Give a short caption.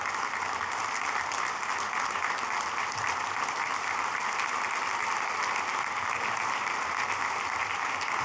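Applause from a large audience, beginning abruptly and holding steady as a dense, even clapping.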